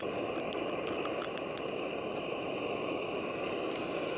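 A PT-1 petrol primus stove burning under a pot of water with a steady rushing noise, still warming up its own fuel tank before the flame strengthens. A few small clicks come in the first second and a half as the cap of a plastic water bottle is closed.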